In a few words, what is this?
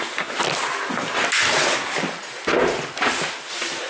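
knocks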